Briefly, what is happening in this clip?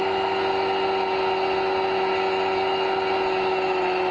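Electric motor and pusher propeller of an X-UAV Talon FPV plane in flight, a steady, loud whine.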